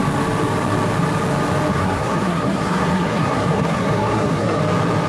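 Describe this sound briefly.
A steady, dense drone from a sound-collage track: many held tones layered over a low, rumbling noise bed, with no breaks or changes.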